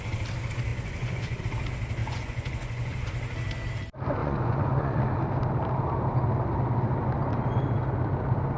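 Small motorcycle engine running with wind rushing over the camera microphone while riding. The sound cuts abruptly about three and a half seconds in and resumes with a louder engine note and more wind.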